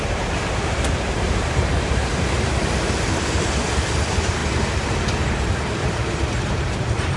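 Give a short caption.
TasRail diesel-electric freight train passing.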